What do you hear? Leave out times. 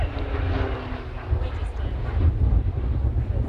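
Pilatus PC-9 turboprop passing.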